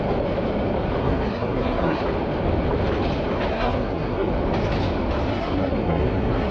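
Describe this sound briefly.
Agnibina Express passenger train running along the track, heard from a carriage window: a steady rumble and rattle of the moving train, with wheel clicks over the rail joints, more of them in the later part.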